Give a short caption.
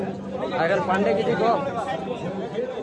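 Men talking and chatting, several voices overlapping, over a steady low hum.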